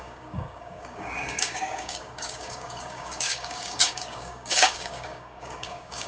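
Foil wrapper of a 2006 Bowman football card pack crinkling and tearing as it is ripped open by hand: a run of sharp crackles, loudest about four to five seconds in.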